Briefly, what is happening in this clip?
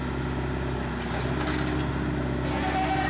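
A Link-Belt crawler excavator's diesel engine running steadily close by as the machine digs soil, with a couple of sharp knocks and a stretch of clattering.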